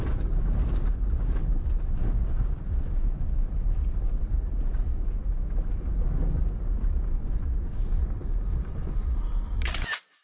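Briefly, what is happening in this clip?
Off-road vehicle driving over a gravel dirt trail, heard from a hood-mounted camera: a steady low rumble of wind and tyres with scattered knocks from gravel and bumps.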